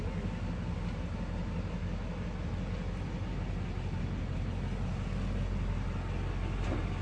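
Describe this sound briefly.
Steady low mechanical drone of an engine or motor running.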